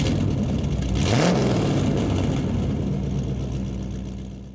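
Car engine that starts abruptly, revs once with a rising pitch about a second in, then runs steadily and fades out.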